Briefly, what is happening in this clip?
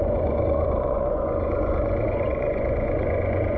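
Steady muffled rush of churning water with a low rumble under it, as picked up by a camera held just beneath the sea surface beside a running boat.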